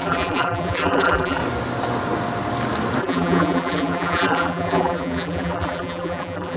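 Eating sounds: a person chewing and picking apart fried fish with his fingers on a foil-lined plate, with scattered small clicks and crackles, the sharpest about half a second in.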